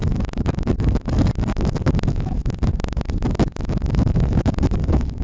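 Loud wind rush and buffeting on the microphone of a camera mounted on a road bicycle racing at about 26 mph, with constant rumbling gusts and quick flutters.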